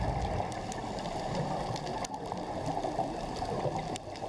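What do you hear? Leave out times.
Muffled underwater rushing and gurgling, picked up by a camera in its waterproof housing. The noise is dense and low, with uneven surges through the whole stretch.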